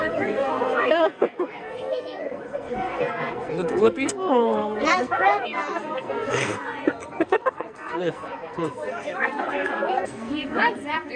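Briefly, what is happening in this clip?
Indistinct chatter of a crowd of children and adults in a large room, many voices overlapping.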